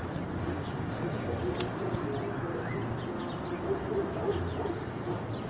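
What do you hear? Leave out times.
Outdoor ambience with birds chirping: many short, high, falling chirps scattered throughout, over a steady low background din.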